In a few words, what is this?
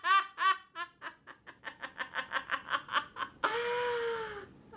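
laughter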